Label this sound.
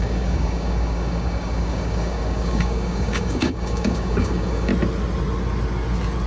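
motor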